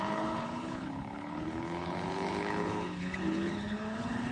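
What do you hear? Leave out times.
A Lexus GS430's V8 and an Infiniti G35 sedan's V6 drifting in tandem with tyres squealing.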